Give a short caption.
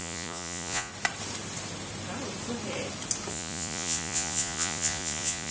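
Wire whisk beating a thick sauce of pastes, peanut butter and eggs in a stainless steel bowl.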